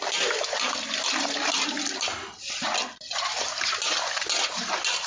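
Hands rubbing salted fish pieces against the bottom of a metal basin: repeated wet scraping strokes, about two a second, with a short break near the middle.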